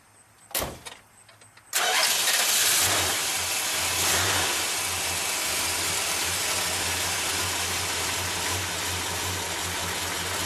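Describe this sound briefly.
A short burst of noise.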